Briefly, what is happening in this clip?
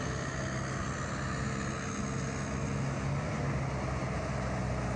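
Carelift Zoom Boom 10056 telehandler's diesel engine running as the machine drives and turns.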